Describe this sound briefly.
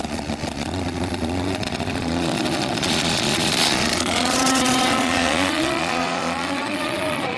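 Two drag-racing motorcycles, one a Harley-style V-twin, run at the starting line.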